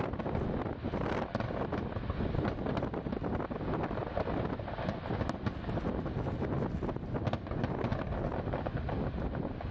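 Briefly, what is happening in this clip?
Aerial fireworks bursting in quick succession, a continuous run of bangs and crackles, with wind buffeting the microphone.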